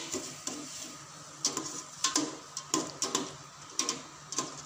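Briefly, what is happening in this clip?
Wire mesh strainer clinking and knocking against the side of a metal pot while blanched bean sprouts are scooped out of the water: about a dozen sharp metallic knocks.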